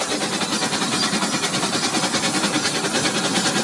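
Rail King battery toy steam locomotive pulling freight cars along plastic track, running with a fast, even rattle that grows louder as it comes closer.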